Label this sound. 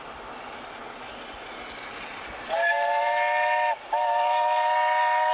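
steam locomotive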